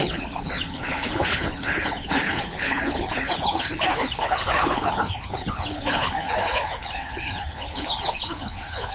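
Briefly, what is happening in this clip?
A flock of chickens clucking continuously, many short calls overlapping.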